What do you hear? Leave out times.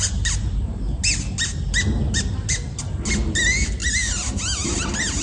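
Young kittens mewing.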